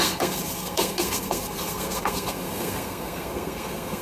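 Chalk writing on a chalkboard: a handful of short, faint taps and scratches over roughly the first two seconds.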